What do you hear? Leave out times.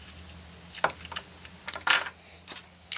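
Hands handling the small parts of a scope-mounted light and laser kit.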